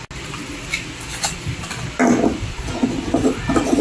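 A sharp knock about two seconds in, then small clicks and scrapes as an LED bulb is screwed into a porcelain lamp holder.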